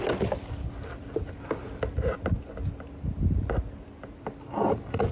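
Hands working a plastic NFT hydroponic channel and the basil plants in it, making irregular clicks, knocks and rustles. The sharpest knocks come near the start and about four and a half seconds in.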